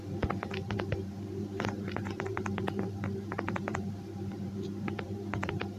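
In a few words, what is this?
phone typing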